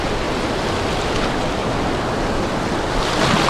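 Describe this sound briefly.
Gulf surf washing in over a shallow sandy beach, with wind rumbling on the microphone.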